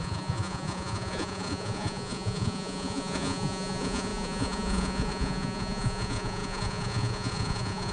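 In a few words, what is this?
car engine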